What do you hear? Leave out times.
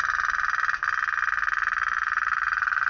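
Tin pop-pop toy steam boat running, its boiler giving a fast, steady buzzing putter.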